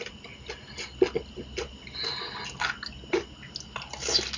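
Mukbang eating sounds: scattered wet mouth clicks and chewing, then a denser crisp crunch about four seconds in as a piece of crispy fried shrimp is bitten.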